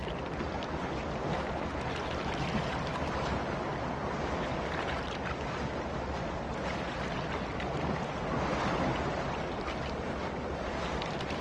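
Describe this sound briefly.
Steady rushing ocean noise with an even, low engine hum beneath it: boat noise.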